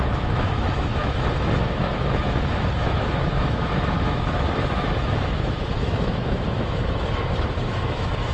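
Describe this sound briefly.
Small antique tractor's engine running close to the microphone as the tractor is driven.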